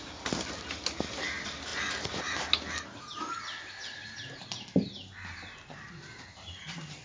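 Lhasa Apso puppies play-fighting: scuffling with scattered sharp knocks, the loudest about two and a half and four and a half seconds in. A quick run of short, high, falling calls comes about halfway through.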